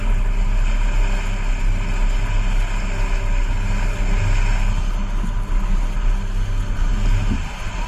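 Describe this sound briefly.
Motorboat engine running steadily under way, with water rushing and churning past the hull.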